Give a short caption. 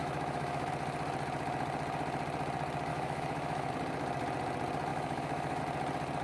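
Juki HZL-F600 Exceed computerized sewing machine stitching a strip of fabric binding.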